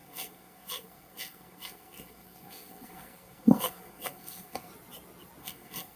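Pencil hatching on drawing paper: short, quick scratching strokes, about two a second. About three and a half seconds in there is a single brief, duller and louder sound, a soft knock.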